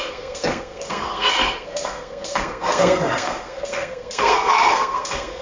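Skipping rope slapping a tiled floor with each jump, about twice a second, with heavy breathing between.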